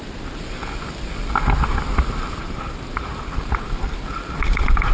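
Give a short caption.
Irregular knocks, clicks and scrapes of a climber scrambling up rock, boots and gloved hands on stone and gear clinking, over a low rumble of wind and handling on the body-worn camera.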